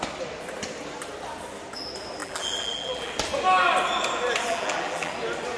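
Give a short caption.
Table tennis ball clicking back and forth between bats and table in a rally, echoing in a large hall.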